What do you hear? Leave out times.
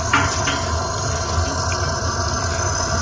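Steady hum and hiss.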